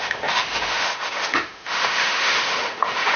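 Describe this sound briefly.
Wet parchment paper crinkling and rustling as hands crumple and fold it around a joint of meat.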